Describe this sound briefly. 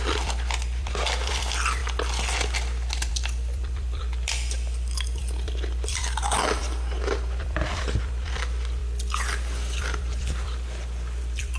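Scraped freezer frost being bitten and chewed: irregular bouts of crisp, loud crunching. A steady low hum runs underneath.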